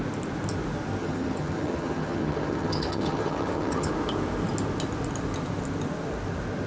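ABS print cooling on a PEI-coated glass 3D-printer bed, cracking and creaking as it shrinks and pulls away from the surface: irregular sharp little clicks and pops, a quick cluster about two and a half seconds in. This is the print self-releasing from the bed as it cools.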